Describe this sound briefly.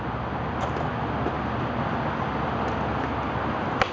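Skateboard clacking on a concrete sidewalk during kickflip attempts: sharp wooden clacks of the tail popping and the deck and wheels landing, coming in small clusters, over a steady background hiss.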